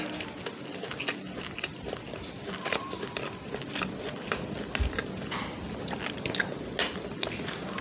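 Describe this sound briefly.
Close-up eating sounds of someone chewing curry and cauliflower rice.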